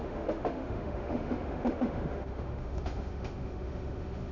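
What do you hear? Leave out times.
Narrow-gauge train running along the track, its wheels clattering and knocking over the rail joints.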